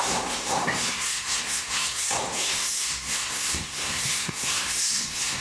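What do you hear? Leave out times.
Stiff-bristled broom scrubbing a wet tiled floor in quick, repeated back-and-forth strokes, bristles rasping against tile being cleaned with an acid wash.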